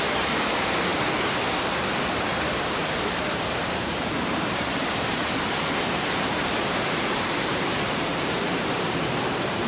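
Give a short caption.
Small spring-fed waterfall pouring down a rock ledge.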